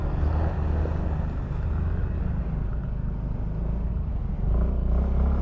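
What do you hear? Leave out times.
Yamaha Mio Gear 125 scooter's single-cylinder engine running steadily under way, with tyre and wind noise.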